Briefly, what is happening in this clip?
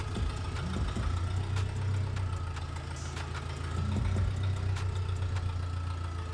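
Propane-fuelled Komatsu forklift engine running steadily as the forklift pushes a heavy SUV sideways across the floor: a loud, even low drone with a faint whine above it and scattered clicks.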